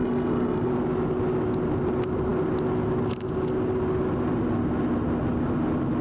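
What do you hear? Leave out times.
Car cabin noise at highway speed: a steady drone of tyres, engine and wind, with a low, constant hum.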